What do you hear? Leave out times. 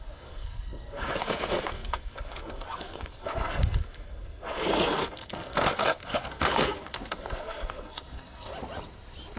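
Axial SCX10 RC rock crawler's electric motor and gearbox whining in short bursts of throttle as it crawls over rocks.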